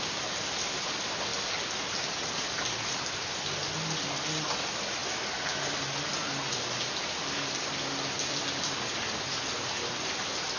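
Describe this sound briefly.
Steady rain falling on hard surfaces: a continuous hiss with scattered drop ticks.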